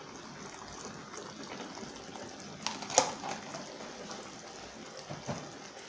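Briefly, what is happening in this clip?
Chicken stew sauce simmering in a frying pan, a steady bubbling hiss.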